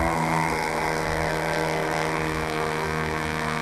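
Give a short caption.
Radio-controlled model Gypsy Moth's motor droning overhead in flight, a steady pitched hum that holds its note.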